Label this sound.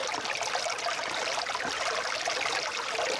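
stream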